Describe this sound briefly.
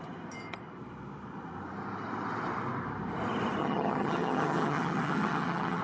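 Outdoor traffic noise: a vehicle passing.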